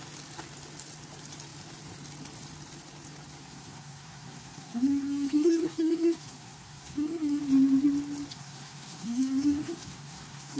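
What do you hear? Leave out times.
Pork belly pieces frying in hot oil in a pan, a steady sizzle with faint crackles.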